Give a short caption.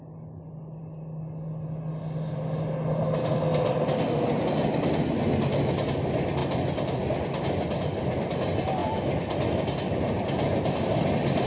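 Passenger express hauled by a WAP-7 electric locomotive passing at speed.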